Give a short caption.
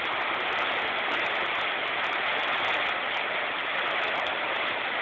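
Heavy rain pouring down: a loud, steady rushing hiss of a downpour.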